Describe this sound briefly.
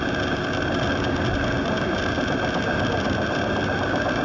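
A small motor running steadily, with a constant high tone over it.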